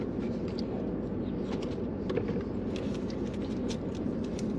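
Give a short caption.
Cardboard takeout boxes and a small food packet handled while eating.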